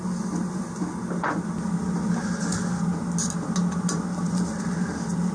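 Hand screwdriver working a small burner bolt loose on a Chinese diesel heater's metal housing: light metallic clicks and scrapes, with one sharp click about a second in and a few fainter ones later. A steady low hum runs underneath.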